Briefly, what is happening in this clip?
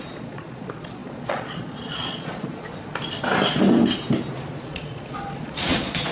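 Baby monkey digging rice out of a large metal pot with its hands: scattered clinks and scrapes on the metal.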